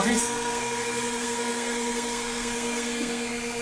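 Steady electrical hum from an industrial control panel that houses a variable frequency drive: several even tones held over a faint, even noise, unchanging in level.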